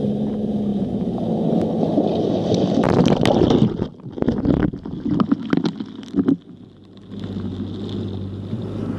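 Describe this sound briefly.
Four-wheel-drive vehicles driving through a shallow creek crossing: engines running.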